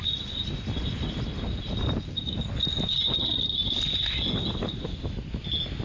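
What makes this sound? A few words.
hawk bell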